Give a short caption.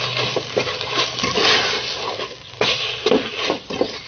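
A metal ladle scraping and clattering against an aluminium pot in quick repeated strokes as chicken pieces are stir-fried in curry paste, with a steady frying sizzle underneath.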